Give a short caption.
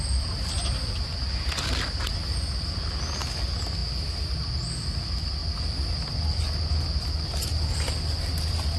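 Insects droning in one steady high-pitched tone over a low rumble, with a few faint short chirps.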